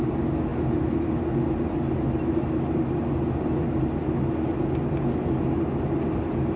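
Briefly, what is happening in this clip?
Steady cabin drone of a Boeing 737-800 airliner in flight: even rushing air and jet engine noise with a steady low hum underneath.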